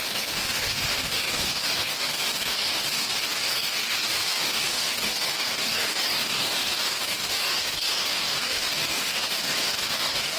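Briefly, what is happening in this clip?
Heavy tropical rain from a tropical depression falling steadily as an even hiss.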